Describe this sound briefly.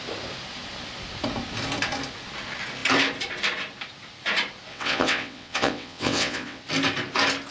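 Repeated knocks, clatters and scrapes of a plastic pipe and a metal drain-snake cable against the concrete walls of a septic tank riser as the cable is fished for and grabbed.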